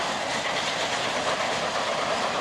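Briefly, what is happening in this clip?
Freight cars of a steam-hauled train rolling past on the rails: a dense, steady clatter of wheels over rail joints that fades slowly.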